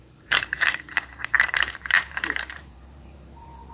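Hollow plastic toy ice cream cones clattering against each other in a hand: a quick run of light, clicky knocks over about two seconds, starting half a second in, loudest near the end of the run.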